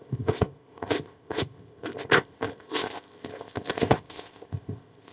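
Clear plastic shrink-wrap being torn and crinkled off a cardboard trading-card box, a quick run of sharp crackles and ticks.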